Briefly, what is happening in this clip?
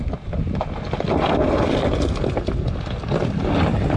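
Chevrolet Colorado ZR2 pickup crawling slowly over a loose rock trail, its tyres crunching and knocking on the stones in an uneven patter.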